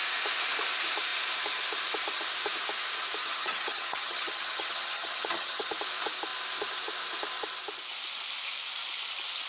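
Chunks of meat sizzling in hot olive oil in a large steel paella pan, a steady hiss, with many small clicks and scrapes as a metal slotted spatula stirs them. The clicking stops about seven and a half seconds in, and the sizzling carries on a little softer.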